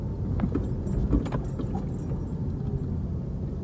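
Car cabin noise while driving slowly: a steady low engine and road rumble, with a few light clicks or rattles about a second in.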